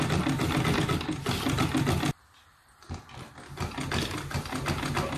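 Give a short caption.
Singer 66 treadle sewing machine stitching through fabric, its needle and feed clattering rapidly and steadily. A few scattered clicks come first.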